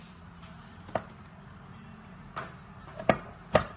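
Metal clicks and clinks of an adjustable wrench and scuba regulator parts against a steel vise holding block: a couple of light clicks, then two loud clinks about half a second apart near the end.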